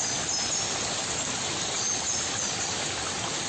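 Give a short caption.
Woodland stream ambience: a small, shallow forest brook trickling steadily, with faint, short, high chirps scattered throughout.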